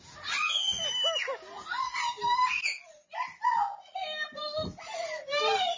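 A young child screaming and crying in high, wavering cries, with one short break about halfway. The child is crying for joy at a new puppy.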